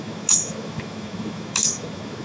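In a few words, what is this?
computer mouse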